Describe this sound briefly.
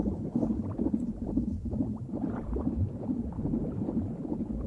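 Low, irregular watery gurgling and rumbling: an underwater womb ambience.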